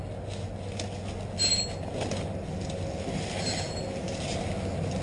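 Fishing reel whirring steadily under load while playing a hooked carp on a bent rod, with brief high squeaks about every two seconds.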